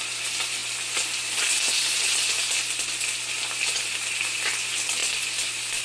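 Egg-and-flour-coated potato patties deep-frying in hot oil: a faint, steady crackling sizzle, a little louder about one and a half seconds in.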